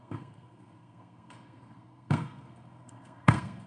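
A volleyball being struck: three sharp smacks, a light one just after the start, a strong one past two seconds and the loudest about three and a half seconds in.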